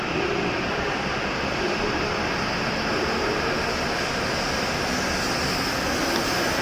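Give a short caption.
E7 series Shinkansen train pulling out of the station and gathering speed along the platform. A steady rumble of the passing cars runs under a motor whine that climbs steadily in pitch as the train accelerates.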